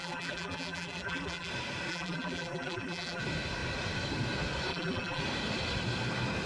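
Small steam shunting locomotive, a Peckett 0-4-0 saddle tank, moving wagons slowly along the yard track: a steady rolling rumble with some steady higher tones, growing slightly louder towards the end.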